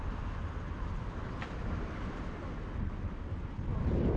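Outdoor street noise: a steady low rumble of traffic and wind on the microphone, swelling about four seconds in as a car passes on the road alongside.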